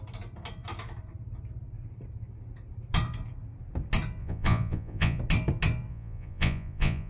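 Sharp metal knocks on a wrench seated on the front stabilizer-link nut of a Honda Mobilio as the loose nut is knocked fully tight. After a few light clicks there are about eleven hard strikes from about three seconds in, irregular, two or three a second.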